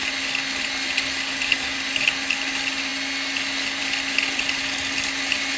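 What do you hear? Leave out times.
Electric mixer with twin beaters running at a steady speed, whipping egg yolks with sugar into a creamy mass. The motor holds one even pitch.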